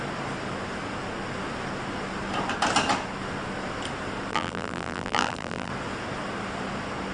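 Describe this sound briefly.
Steady rushing noise of a commercial kitchen's lit gas range and ventilation, with a constant low hum.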